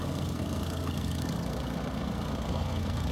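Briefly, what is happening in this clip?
Vibratory plate compactor running steadily, its small gas engine driving the plate as it vibrates over freshly laid asphalt to compact it.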